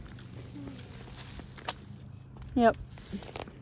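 Footsteps of a person walking on a rural road, a few soft steps under a faint steady low hum.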